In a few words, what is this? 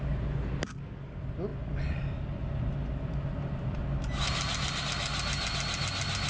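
grease gun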